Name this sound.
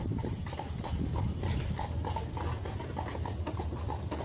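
horse hooves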